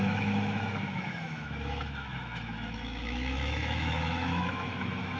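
Caterpillar D6R XL bulldozer's diesel engine running while it works. Its note deepens about one and a half seconds in, then returns to its earlier sound near the end.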